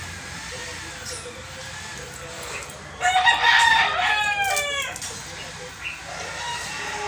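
A rooster crowing once, a single call about two seconds long that begins a little past the middle and falls in pitch at its end.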